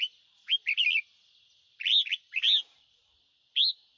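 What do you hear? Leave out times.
Red-whiskered bulbul giving its excited chattering 'ché' calls: quick, irregular runs of short chirps, one after another with brief gaps.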